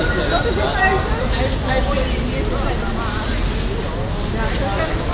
Cramped elevator
Escalators en de elevator (030) at the shops in the Pathé Spuiplein building. Elevators are interesting places where people are involuntary cramped together. Very unnatural.
Recorded as part of The Hague Sound City for State-X/Newforms 2010.
The Hague, The Netherlands